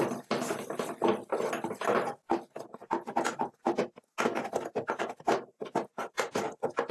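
Wooden spatula stirring and mashing thick cabbage fufu dough in an aluminium pot, a quick irregular run of knocks and scrapes against the pot as the dough is worked so it does not stick.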